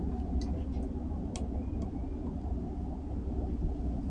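Switches on an old dental unit's control panel clicking faintly as they are worked by hand: about three short clicks in the first two seconds, over a low steady rumble.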